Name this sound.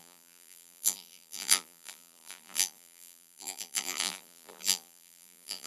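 gear puller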